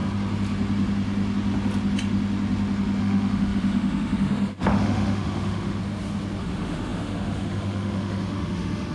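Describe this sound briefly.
Steady low machine hum in a kitchen, with a few faint knife taps on a plastic cutting board.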